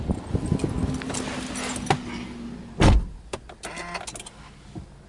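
Car door opened and someone climbing into the driver's seat of a Subaru Impreza hatchback, then the door shut with a single heavy thud a little past halfway. A few light clicks follow as the key goes in and the ignition is switched on.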